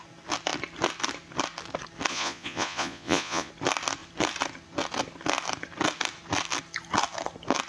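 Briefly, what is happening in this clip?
Frozen passion fruit ice, with its seeds frozen in, being bitten and chewed.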